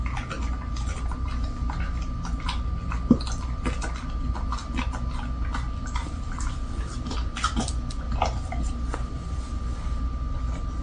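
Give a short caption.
A Jindo dog chewing a treat: faint, irregular crunching clicks spread through the whole stretch.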